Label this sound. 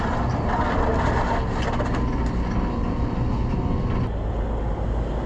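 boat engine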